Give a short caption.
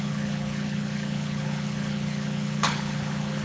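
A steady, even mechanical hum of shop machinery.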